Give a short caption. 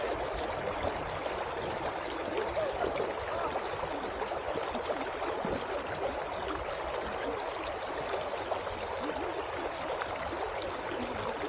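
Shallow river water flowing steadily over rocks and gravel.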